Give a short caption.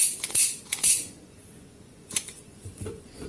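A few sharp clicks and knocks from tools being handled and set down on a workbench.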